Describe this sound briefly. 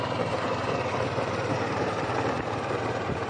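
Power tiller's single-cylinder diesel engine running steadily under load as it drives the rotary tiller through dry soil.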